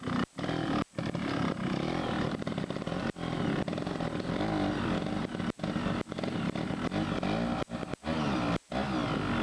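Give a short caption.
Trials motorcycle engine revving up and down in short bursts of throttle as the bike climbs slowly over rough ground, the pitch rising and falling throughout, with several brief drops in the sound.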